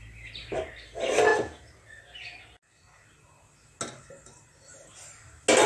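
A wooden spatula stirring cooked varagu rice in an aluminium pressure cooker pot: soft, faint stirring sounds, then a short loud scrape of the spatula in the pot near the end.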